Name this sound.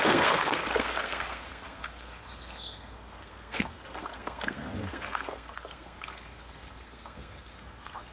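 dog splashing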